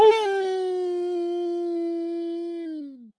Animal Dog Hound Howl 01
Animal Dog Hound Howl
Animal, Dog, Hound, Howl